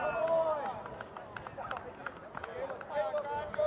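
Soccer players shouting and calling to each other across the pitch, several voices overlapping, loudest in the first second and again near the end. Scattered short knocks run underneath.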